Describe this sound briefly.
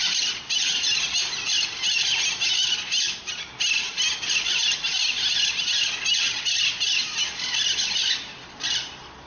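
Green parakeets (maritacas) screeching in bouts of rapid, harsh, repeated calls.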